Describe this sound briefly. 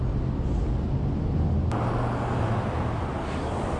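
Road traffic in an underpass: cars passing on the road, a continuous low rumble of engines and tyres.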